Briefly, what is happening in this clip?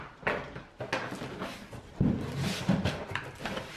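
Large cardboard shipping box being opened by hand: scissors slitting the packing tape.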